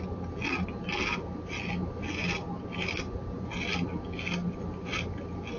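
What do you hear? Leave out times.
Close-up chewing of a Ponsuke nori-and-salt Japanese rice-cracker snack.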